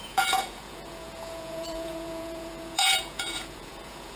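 A metal utensil clinking against a nonstick frying pan as fried onion is scooped out: a light clink about half a second in and a sharp, louder clink about three seconds in.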